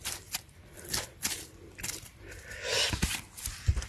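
Fingers scraping and scratching in dry soil and needle litter, a run of faint, irregular scratches and crackles, as earth is cleared by hand from around a hasuo root.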